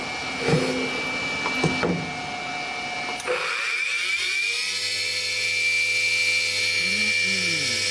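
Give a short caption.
Dishwasher pump motor run from a variable frequency drive, its worn bearings making a crunchy grinding noise.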